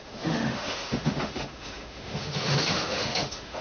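A plastic seedling tray being moved and set down: rustling and handling noise, with a few sharp knocks about three seconds in.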